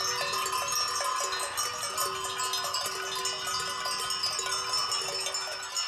Patmos, Liginou, Griechenland - Ziegenherde
ca. 80 Ziegen mit ihren Glocken.
Juni 2002
Patmos, Greece, June 2002